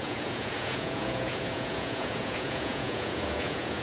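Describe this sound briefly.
Hot broth pouring from a stainless-steel pot into a wok, a steady watery hiss as it hits the hot egg-and-noodle mixture.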